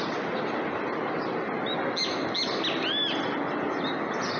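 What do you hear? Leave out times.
Open-air ambience.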